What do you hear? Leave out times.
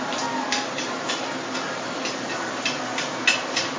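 Blacksmith's metal tools clanking at a coal forge.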